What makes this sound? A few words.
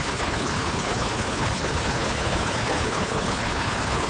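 running water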